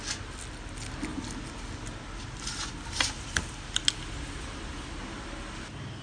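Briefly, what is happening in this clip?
A metal spoon stirring seasoned minced beef in a ceramic bowl.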